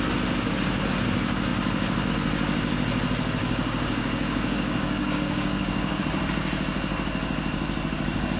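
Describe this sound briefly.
Dump truck's diesel engine running steadily with the tipper bed raised while a load of sand and rock is tipped out.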